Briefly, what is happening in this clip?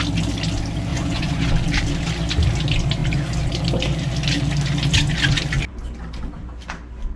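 Kitchen faucet running onto a bunch of asparagus spears held under the stream in a stainless steel sink, the water splashing off the stalks.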